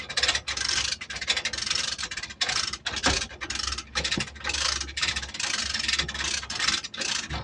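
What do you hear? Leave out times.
Lever chain hoist (come-along) being worked stroke after stroke: rapid ratchet clicking and chain rattle, with a few heavier knocks, as it pulls a heavy generator alternator along its base.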